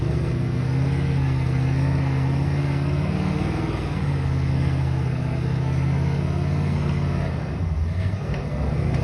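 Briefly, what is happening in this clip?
1971 GMC full-size pickup's engine under load as the truck crawls over boulders on 43-inch tyres.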